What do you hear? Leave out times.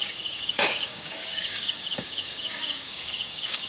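Large knife chopping roasted whole goat meat and bone on a wooden chopping block.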